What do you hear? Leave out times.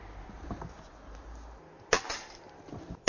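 PP700 SA PCP air pistol firing four shots, each a sharp crack.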